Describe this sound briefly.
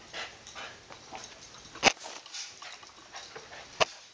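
Boston terrier playing rough with a soft toy.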